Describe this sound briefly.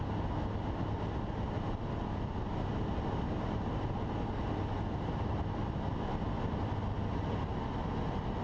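Steady drone inside the cockpit of a T-10M light aircraft in flight, made up of engine, propeller and rushing air.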